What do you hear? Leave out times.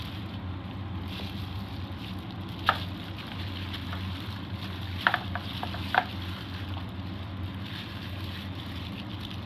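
Kitchen sounds: a steady frying-like hiss with scattered sharp clicks of a utensil.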